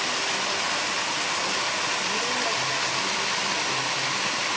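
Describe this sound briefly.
Small waterfall cascading down a rocky creek bed.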